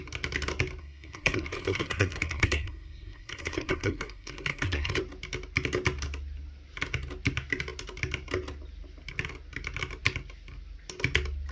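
Typing on an iKBC Poker 2 60% mechanical keyboard with Cherry MX Red switches and PBT keycaps: rapid key clacks in runs, broken by short pauses every second or two.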